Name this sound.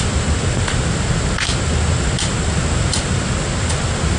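chopping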